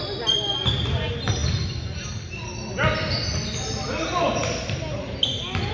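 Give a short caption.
Basketball being dribbled on a hardwood gym floor during play, with short high sneaker squeaks and players and onlookers talking, all echoing in a large gymnasium.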